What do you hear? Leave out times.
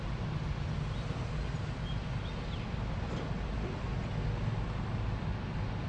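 Caterpillar hydraulic excavator's diesel engine running steadily under load as it digs.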